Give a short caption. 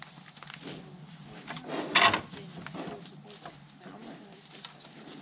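Cattle shuffling in a pen and squeeze chute, with faint scattered knocks and rattles of the panels.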